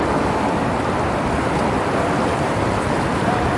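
Steady rushing noise of wind on the camcorder microphone, mixed with the flow of the flood-swollen Chaudière River.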